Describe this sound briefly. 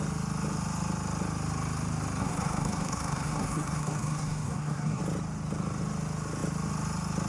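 Small engine of a JPC PC10 micro excavator running steadily as the machine travels on its rubber tracks over gravel, with a fast, irregular clatter over the engine note.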